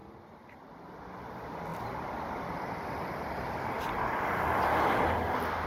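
A car driving past on the street: its tyre and engine noise swells gradually, is loudest about five seconds in, then eases off slightly.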